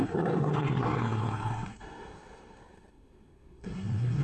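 Tiger roaring: a loud roar that trails off over about three seconds, then a second roar starting near the end.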